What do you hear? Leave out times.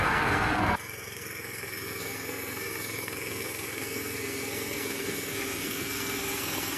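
Engine of a homemade all-terrain vehicle on large balloon tyres, heard from inside its fabric-covered cab, running steadily at an even pitch while driving over rough grass.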